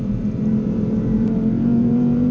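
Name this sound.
car engine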